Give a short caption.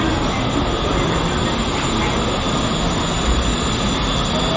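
Kintetsu 80000-series Hinotori limited express rolling slowly along the platform as it pulls in: a steady loud rumble of wheels and running gear, with a faint thin high whine over it.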